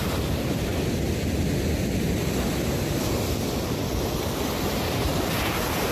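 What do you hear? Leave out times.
Ocean surf breaking and washing up the sand.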